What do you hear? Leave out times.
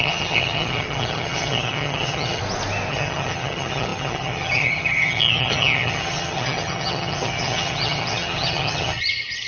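Small birds chirping in quick runs of high notes, with several rapid flurries.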